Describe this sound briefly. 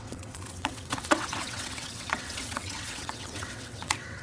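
A lump of dry earth crumbled by hand into a bucket of water: fine grains and bits sprinkling onto the water surface with a steady hiss and irregular small ticks and splashes.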